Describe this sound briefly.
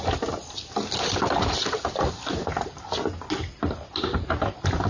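Scuffing footsteps and the small knocks and rustles of someone moving about on dry, debris-strewn ground while handling a plastic bucket: an irregular run of short clicks and scuffs.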